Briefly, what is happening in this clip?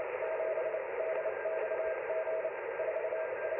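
Icom HF transceiver receiving Morse code (CW) on the 30-metre amateur band: a keyed tone sounding dots and dashes over steady band-noise hiss.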